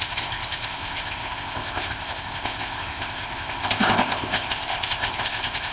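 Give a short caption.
Tractor-driven brick crusher running: a steady engine drone under rapid clattering and crunching as broken bricks are fed in and crushed.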